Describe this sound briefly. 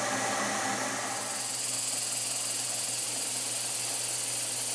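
Vertical milling machine running. After a steady hiss.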